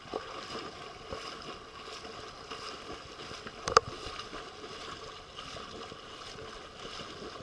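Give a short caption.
Water splashing from a swimmer's front-crawl arm strokes and kicks, a steady wash of splashes.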